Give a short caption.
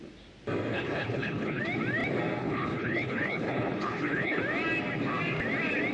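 Soundtrack of news footage of a DC-10 crash landing, played through the hall's loudspeakers.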